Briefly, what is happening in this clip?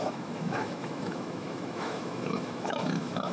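Mangalitsa sow grunting close up while nest-building.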